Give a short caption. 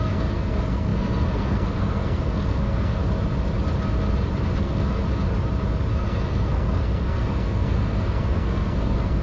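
A train running along the line.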